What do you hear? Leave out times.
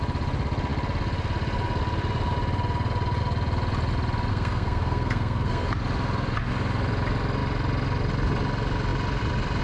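Royal Enfield Classic 350's single-cylinder engine running steadily under way as the bike picks up speed, a low pulsing thump.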